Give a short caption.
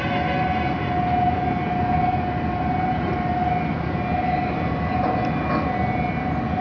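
Steady outdoor background: a constant high-pitched hum over a low, even rumbling noise.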